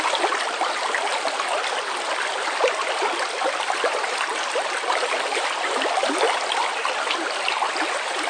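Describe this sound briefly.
Shallow stream flowing steadily over its bed, an even rush of water with fine trickling and small gurgles.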